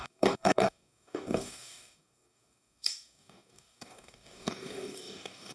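A cardboard shipping box being handled and opened by hand: three quick knocks near the start, a sharp click about three seconds in, then scratchy rustling as the tape and cardboard flaps are pulled open.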